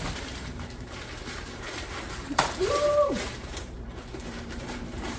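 Plastic packaging crinkling and rustling as it is handled, with a sharp snap about two and a half seconds in, followed by a short pitched sound that rises, holds and falls.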